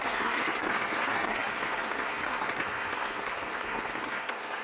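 An audience applauding, a dense clatter of many hands clapping that slowly eases.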